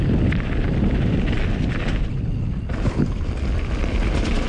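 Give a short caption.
Wind rushing and buffeting on a bike-mounted action camera's microphone, with the rumble of tyres rolling over a loose gravel trail at speed. It eases briefly a few times.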